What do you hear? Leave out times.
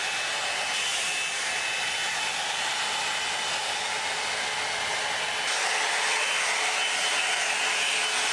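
Drybar Double Shot oval blow-dryer brush running steadily, a rush of hot air with a thin steady high whine from its motor.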